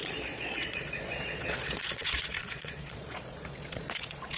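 Steady high-pitched drone of forest insects, with a few brief rustles and clicks about two seconds in and again near four seconds.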